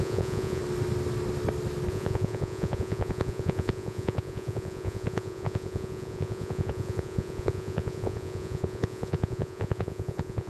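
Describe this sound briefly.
Yamaha 40 hp two-stroke outboard motor running steadily under way, a constant engine note over a low rumble.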